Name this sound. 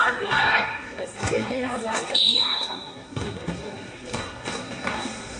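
buzzer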